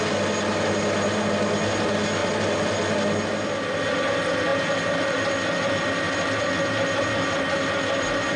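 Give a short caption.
Metal lathe running steadily, its four-jaw chuck spinning as a metal part is turned: a steady machine drone with a gear whine.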